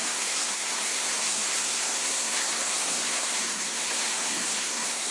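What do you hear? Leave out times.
Steady rain falling, heard from under an umbrella: an even, unbroken hiss.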